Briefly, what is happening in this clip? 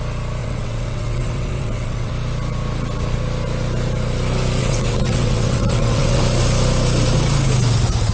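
4x4 ATV towing a log trailer through snow: its engine runs steadily, growing louder as it approaches and passes close by.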